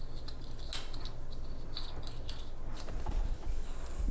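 Plastic miniature sprues and packaging being handled: scattered rustling and light clicks, with one sharper click about a second in, over a steady low hum.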